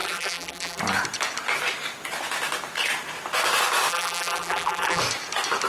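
Cardboard packaging handled by hand: a razor box turned over and set down and a second box picked up, with light clicks, rustling and a stretch of cardboard sliding and brushing about halfway through.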